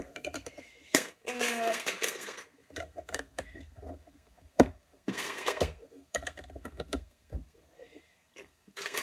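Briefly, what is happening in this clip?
LEGO bricks clicking and clattering in an irregular run of sharp clicks, as a hand sorts through a plastic bin of loose bricks and presses bricks onto a small build.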